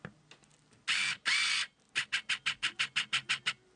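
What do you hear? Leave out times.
An intake valve in a Honda B20 cylinder head is being lapped into its seat. The lapping stick is spun back and forth between the palms, so the valve face grinds against the seat through lapping compound.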